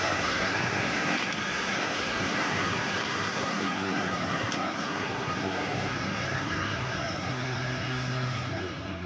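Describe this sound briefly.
Asphalt distributor truck's diesel engine running, under a steady hiss from its rear spray bar spraying hot asphalt binder.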